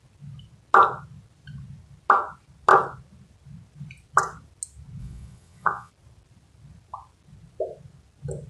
Sound effects > Human sounds and actions
Mouth sounds in a bathroom stall in Liepaja. Recorded on Honor 200 Smart.
unprocessed, resonant, textural